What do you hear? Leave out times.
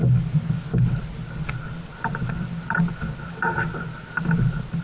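Walking along a forest portage trail with a canoe carried overhead.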